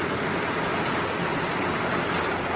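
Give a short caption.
Kubota DC-105X combine harvester running while it cuts and threshes rice: a steady diesel engine and machinery drone.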